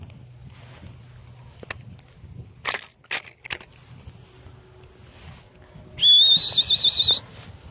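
Dog-training whistle blown once, a loud warbling trill lasting a little over a second near the end. Before it come footsteps swishing through tall grass and three sharp snaps about a third of the way in.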